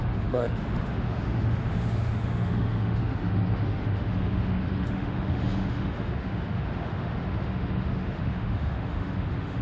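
Steady low rumble of road traffic across the water, with an engine drone that is strongest in the first half and eases off after.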